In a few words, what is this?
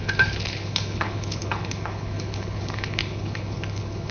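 sizzling butter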